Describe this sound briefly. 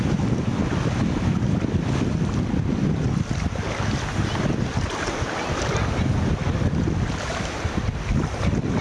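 Wind buffeting the microphone over shallow surf washing at the water's edge, a steady rushing noise with a gusty low rumble.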